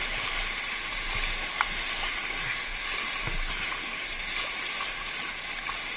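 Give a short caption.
Whitewater rapids rushing steadily around a kayak, swelling and easing as the boat runs through.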